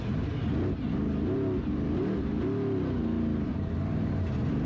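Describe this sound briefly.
Grave Digger monster truck's supercharged V8 engine, heard from inside the cab, revving up and down over and over as the throttle is worked, with short spells held at a steady pitch.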